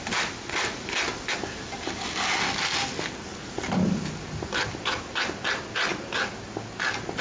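Light scraping and tapping in a frying pan, a few short strokes a second with a longer rub about two seconds in, as semolina flatbreads (harcha) are turned over in the pan.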